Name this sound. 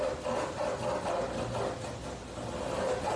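paintbrush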